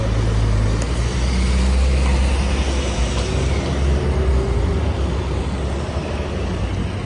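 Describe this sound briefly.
City street traffic: cars driving past in a steady wash of tyre and engine noise, swelling as vehicles pass.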